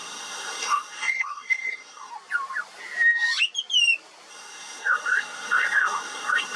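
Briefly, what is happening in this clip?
Juvenile pied butcherbird singing: a varied run of short, clear whistled notes and sliding glides.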